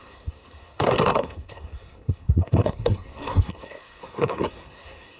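A die-cast toy car dropped into an empty plastic basin, landing with a loud clatter about a second in, followed by a run of smaller knocks and rattles.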